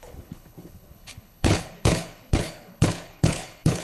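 Rubber mallet pounding once-fried plantain slices flat on a table to make tostones: six sharp strikes, about two a second, starting about one and a half seconds in.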